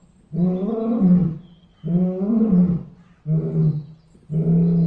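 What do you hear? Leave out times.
Lion roaring bout.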